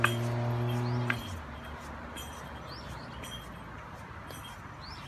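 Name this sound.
bird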